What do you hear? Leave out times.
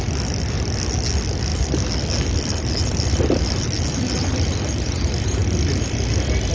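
Hooked trout splashing at the water's surface as it is drawn to the landing net.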